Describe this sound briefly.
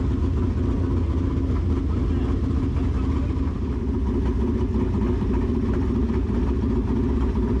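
A dirt late model's crate V8 idling steadily with its hood open while the crew works over the engine. It has been running rough, and the cause turns out to be a loose spark plug that came out with its plug wire.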